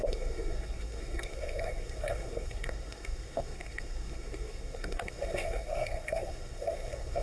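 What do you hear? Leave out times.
Underwater sound through a camera housing.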